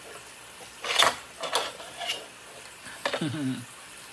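Hard plastic toy pieces being handled: an action figure and a cracked eggshell piece are shifted and fitted onto a plastic egg playset, with a scraping rustle and a few sharp clicks and knocks, the loudest about a second in.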